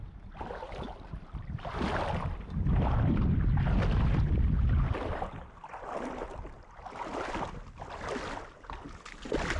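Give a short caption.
Wind buffeting the microphone and water splashing and sloshing along the hull of a Sunfish sailboat in shallow water.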